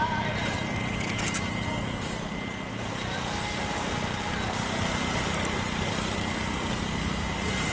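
A steady mechanical drone with a constant high-pitched whine over it.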